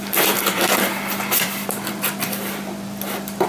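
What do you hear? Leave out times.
Scissors cutting into the tape seal of a large cardboard box, with scraping and rustling of the cardboard as it is handled.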